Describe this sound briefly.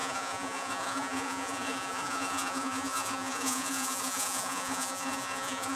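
Kaltmann Titanium KTI-ODL2X20V 40V cordless leaf blower-vacuum with a brushless motor, run on two 20V batteries.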